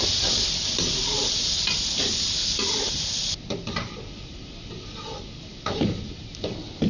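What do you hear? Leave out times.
Sliced onions sizzling loudly in hot ghee in a steel pot as they are fried, with a metal ladle clicking and scraping against the pot while they are stirred.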